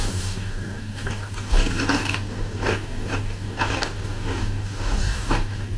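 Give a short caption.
Someone eating close to the microphone: irregular crunching and chewing strokes.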